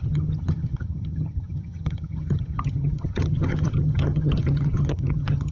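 Underwater sound from a phone held under the sea while snorkeling: a muffled, busy low rumble of moving water with many sharp clicks and crackles.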